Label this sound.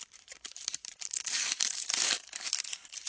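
card pack wrapper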